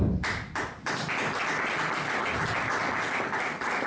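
Audience applauding: dense, steady clapping that starts about half a second in.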